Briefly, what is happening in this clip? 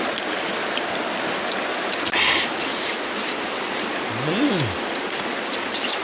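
Steady rush of a shallow rocky stream, with a thin steady high tone above it and a few small clicks.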